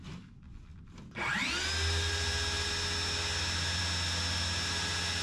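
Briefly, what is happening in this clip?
A few light knocks.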